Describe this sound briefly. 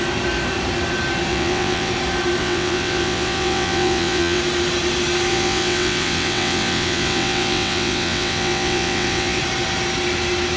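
Powered-up Mazak VTC-200/50 CNC vertical machining center idling: a steady hum with a constant whine over an even hiss.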